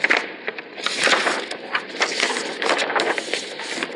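Paper and a plastic shopping bag rustling and crinkling as they are handled, with many small crackles.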